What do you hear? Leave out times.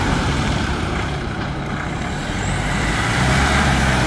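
Emergency vehicle engines: an ambulance van pulls away and drives off, with engine and road noise.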